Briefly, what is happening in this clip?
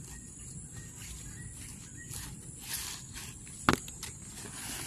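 Dry grass, stems and leaf litter rustling and crackling as a hand digs out and pulls caladium tubers.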